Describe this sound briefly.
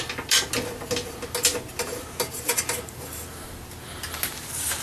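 Hands handling a metal traffic light housing.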